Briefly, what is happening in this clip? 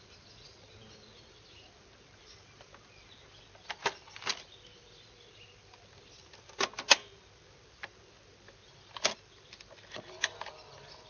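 Sharp mechanical clicks and clunks from a BRG MK 27 portable cassette recorder as its cassette door and controls are worked, about a dozen at irregular intervals.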